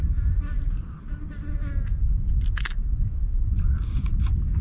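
Flies buzzing close by, with a few sharp clicks and cracks of crab shell being picked apart, over a low rumble of wind on the microphone.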